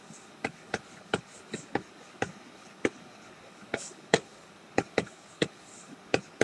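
Stylus tapping on a graphics tablet while painting: an irregular run of sharp little clicks, about two or three a second.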